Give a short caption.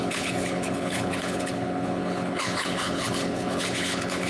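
Knife blade cutting and scraping into a foam fish body: a run of short, irregular rasping strokes as a groove is carved for the cleithrum bone.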